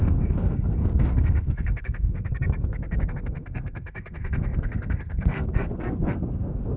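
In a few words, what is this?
goose calls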